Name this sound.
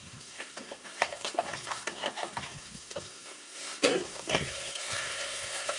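sizzling meat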